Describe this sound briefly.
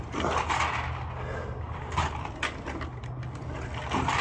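A man breathing hard in a slow, even rhythm.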